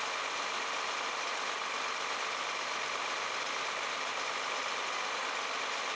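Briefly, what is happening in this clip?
Heavy diesel crane lorry's engine idling steadily.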